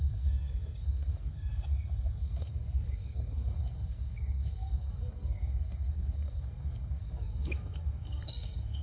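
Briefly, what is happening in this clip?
Forest ambience.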